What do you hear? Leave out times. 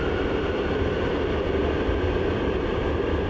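Bombardier metro train pulling out of the station. A high steady whine from the standing train gives way to its traction motors whining upward in pitch as it accelerates, over the rumble of its wheels on the rails.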